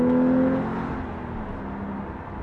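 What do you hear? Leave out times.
Porsche 991.2 Carrera 4S twin-turbo flat-six with Fabspeed sport headers and sport cats, heard from inside the cabin with the exhaust valves open.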